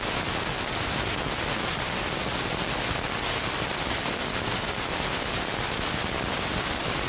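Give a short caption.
Steady hiss of an old film soundtrack, with no other sound standing out.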